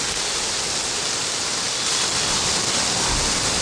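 Wind blowing through tree leaves as a steady rustling hiss, growing a little stronger about halfway through. Near the end it adds a low rumble of wind on the microphone.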